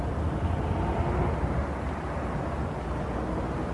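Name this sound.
machinery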